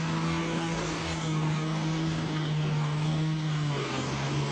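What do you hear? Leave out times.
Mercedes-Benz Unimog's diesel engine pulling the truck through deep mud, heard from inside the cab.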